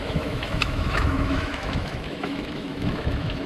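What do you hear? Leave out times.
Mountain bike rolling along a dirt trail: wind buffeting the microphone over a steady low rumble of tyres on the ground, with scattered sharp clicks and knocks.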